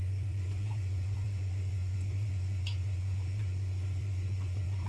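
A steady low electrical hum, with a faint click about three seconds in and another near the end as the battery connector is handled.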